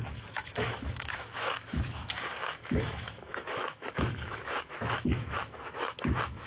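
Close-miked crunching of frozen purple ice chunks coated in milk powder as they are bitten and chewed: a stream of crisp cracks and crackles, with a heavier crunch about once a second.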